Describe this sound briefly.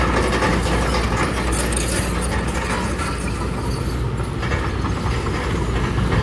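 Komatsu crawler bulldozer's diesel engine running steadily under load as its blade and tracks push broken stone.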